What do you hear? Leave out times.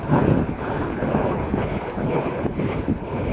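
Wind buffeting the microphone of a camera mounted on a riding road cyclist, a gusty rushing noise that rises and falls.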